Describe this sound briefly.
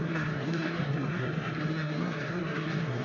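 Automatic thread-rolling machine running, a steady mechanical drone with an even hum.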